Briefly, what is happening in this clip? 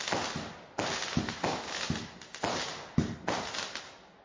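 Consumer fireworks firing in rapid succession.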